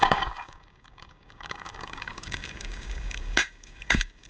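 Shotgun shots at a flushing pheasant. There is one very loud report about a quarter second in, then two more sharp reports about half a second apart near the end.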